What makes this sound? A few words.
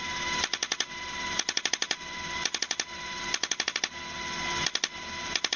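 machine gun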